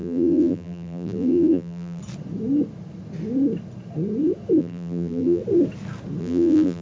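A dove cooing: a run of rising-and-falling coos, about one a second.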